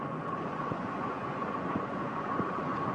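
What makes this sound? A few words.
traffic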